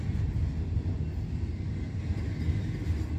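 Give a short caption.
Double-stack intermodal container train rolling past close by: a steady heavy rumble of steel wheels on rail, with a few sharp clacks as wheels pass over the rail joints.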